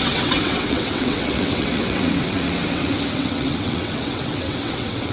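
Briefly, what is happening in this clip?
Street traffic on a wet road: vehicle engines running and tyres hissing as they pass. A jeepney's engine runs close by in the later part.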